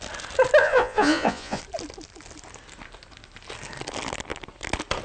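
Plastic bag of chocolate chips crinkling and rustling as it is tugged and pulled open by hand. A short burst of wordless voice about a second in is the loudest sound, and there are a few sharp clicks near the end.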